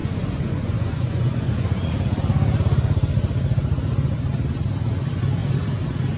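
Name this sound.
road traffic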